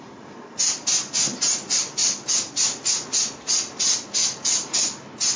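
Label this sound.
spray bottle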